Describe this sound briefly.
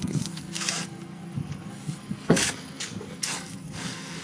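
A vehicle engine idling steadily, with irregular scraping crunches of gravel.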